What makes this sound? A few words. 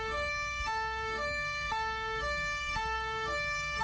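siren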